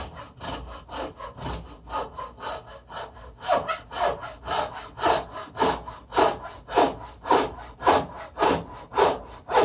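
Hand hacksaw cutting through wood with steady back-and-forth strokes, growing louder about four seconds in, at about two strokes a second.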